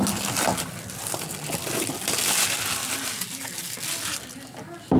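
Plastic shrink wrap crinkling and tearing as it is pulled off a cardboard trading-card box, with small crackles and clicks. There is a single sharp knock near the end.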